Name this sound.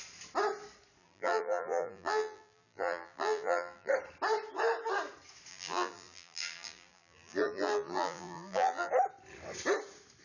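dog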